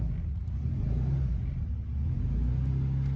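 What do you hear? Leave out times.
A few clicks and a sharp knock, a short silence.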